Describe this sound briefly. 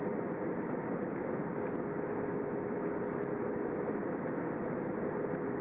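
Cabin noise of an Airbus A319 on its approach, heard from a seat over the wing: a steady rush of jet engine and airflow.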